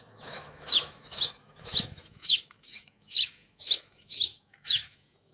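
A small songbird repeating one short, high chirp over and over, evenly spaced at two to three calls a second.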